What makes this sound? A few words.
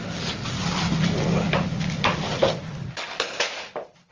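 plywood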